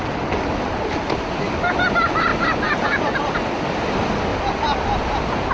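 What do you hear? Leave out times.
Sea surf washing onto a beach, with water splashing as a person in snorkel gear wades in and flops into the shallows.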